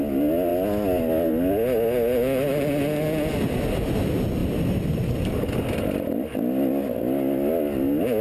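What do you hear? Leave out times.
Motocross bike engine heard from the rider's helmet camera.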